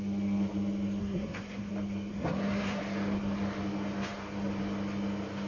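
Logik front-loading washing machine's drum motor coming on and humming steadily as it turns the drum, with a few soft knocks and a short swish of laundry tumbling inside.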